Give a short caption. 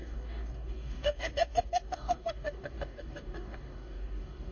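Steady low rumble of a car's road and engine noise, heard from inside the cabin while driving.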